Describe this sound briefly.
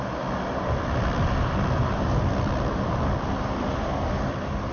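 Saab 340B's GE CT7 turboprop engines running on the ground during an engine run: a steady propeller and turbine drone with several steady tones.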